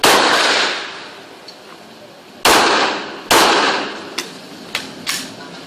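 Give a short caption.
Handgun shots.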